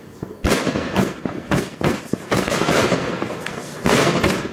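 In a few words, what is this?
fireworks cake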